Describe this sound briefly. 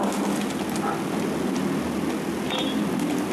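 Scattered light clicks and crinkles of hands handling a shrink-wrapped cardboard model-kit box as it is turned over.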